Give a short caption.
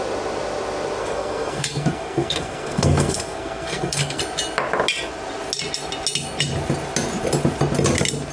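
Stick (electrode) welding on a steel connector.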